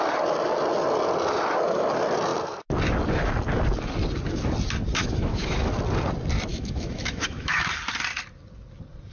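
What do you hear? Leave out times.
Skateboard wheels rolling over asphalt, a loud steady roar heard up close from a board being ridden.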